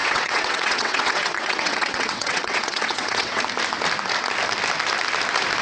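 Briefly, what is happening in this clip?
Audience applauding steadily.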